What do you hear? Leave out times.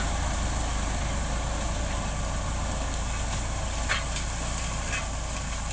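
Tractor diesel engine running steadily under load while pulling a disc plough through dry ground.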